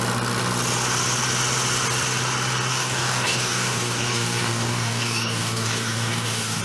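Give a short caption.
Massey Ferguson tractor's four-cylinder gas engine running steadily.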